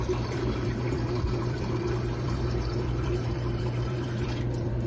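Water running steadily from a kitchen tap, filling a measuring cup, shut off near the end.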